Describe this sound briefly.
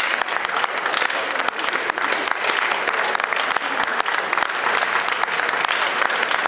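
Concert audience applauding with steady, dense clapping.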